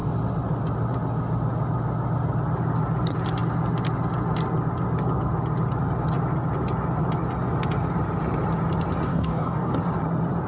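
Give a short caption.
Steady low drone of a moving car's engine and tyres heard from inside the cabin, with faint clicks now and then.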